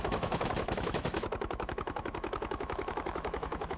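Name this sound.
machine gun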